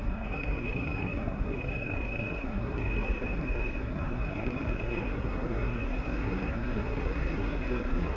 Mediapark, Köln - tree crickets, trains
place revisited, tree crickets have a different pitch tonight
(Sony PCM D50, Primo EM172)